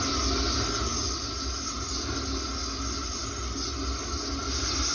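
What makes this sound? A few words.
wood fire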